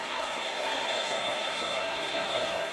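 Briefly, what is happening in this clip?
Diesel locomotive-hauled train moving through the station, its wheels clicking rapidly over rail joints under a steady engine whine.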